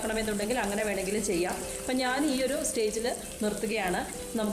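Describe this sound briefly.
Marinated chicken pieces sizzling as they fry in butter in a pan, turned now and then with a spatula. A person's voice talks over it almost throughout and is the loudest sound.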